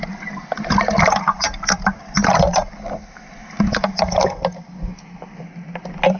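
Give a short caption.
River water sloshing, splashing and gurgling against an action camera held at the surface as it dips in and out of the water, in irregular bursts over a steady low rumble. Muffled when it goes under.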